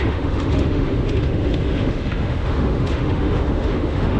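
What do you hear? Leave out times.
Mountain bike riding fast on a dirt forest trail: steady wind rumble on the bike-mounted camera's microphone, with tyre noise and frequent small rattles and clicks from the bike over the bumps.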